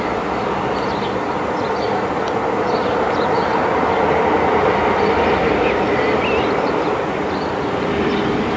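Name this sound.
diesel locomotive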